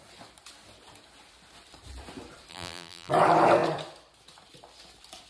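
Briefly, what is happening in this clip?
Pit bull and pit bull puppies barking during rough play.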